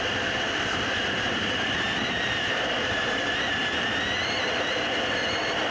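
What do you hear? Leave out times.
Suzuki GSR750's inline-four engine climbing in revs as the motorcycle accelerates.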